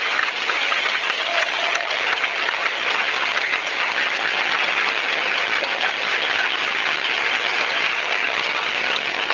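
Large crowd applauding steadily, many hands clapping at once in a dense, unbroken round of applause.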